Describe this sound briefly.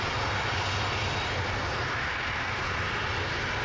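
Airbus A321neo's twin turbofan engines at takeoff power: a steady heavy rumble and jet roar as the airliner rolls down the runway and climbs away.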